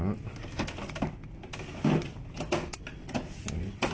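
Sharp clicks and knocks of a printer's hard plastic casing being handled, a few in the second half, the loudest about two seconds in, with voices talking underneath.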